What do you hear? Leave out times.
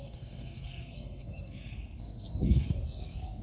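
Great-tailed grackles and other park birds calling: scattered chirps, whistles and quick rattling trills over a steady low rumble.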